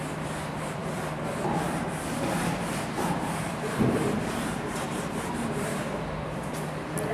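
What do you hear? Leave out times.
A whiteboard duster wiped back and forth across a whiteboard, giving a continuous rough rubbing.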